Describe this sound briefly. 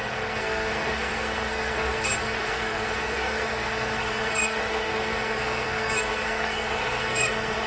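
A Creality 3D printer switched on with a click.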